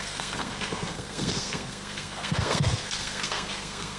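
A few soft knocks, then a cluster of heavy low thuds about two and a half seconds in, close to the microphones: handling noise at a witness stand as something is knocked against the desk or microphone stand.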